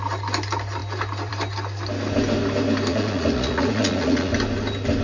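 Homemade bench vise's trapezoidal threaded screw being spun quickly by its T-handle: a rapid mechanical rattle and ticking as the jaw slides along its guides, growing fuller about one and a half seconds in. A steady low hum runs underneath.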